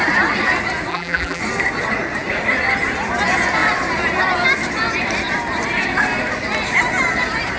studentski centar
students center, outside of the entrance, in the framework of EBU workshop.